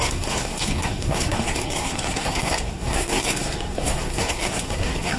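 Sealed plastic zip-top bag of steak and liquid marinade being squeezed and kneaded by hand: irregular crinkling and crackling of the plastic.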